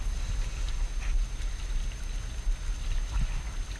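Low, unsteady rumble of wind buffeting the microphone outdoors, with a few faint ticks.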